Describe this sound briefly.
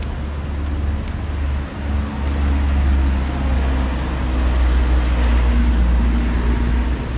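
Street traffic noise.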